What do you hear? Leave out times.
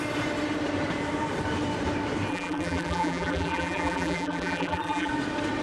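Double-stack intermodal freight train of container-laden well cars rolling past at track speed: a continuous loud rush and rumble of steel wheels on rail, with steady whining tones running through it.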